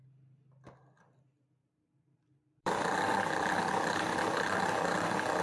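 Electric hand mixer running loudly at speed, beating flour into cake batter; the motor and beaters start suddenly about halfway through and cut off about three seconds later.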